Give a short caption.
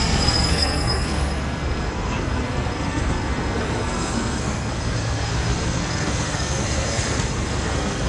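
Urban road traffic: passing vehicles' engines and tyres making a steady rumble.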